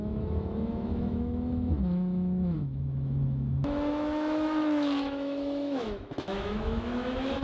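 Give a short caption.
Mercedes-AMG C43 (C450) 4MATIC twin-turbo V6 through an Armytrix valved exhaust, under hard acceleration.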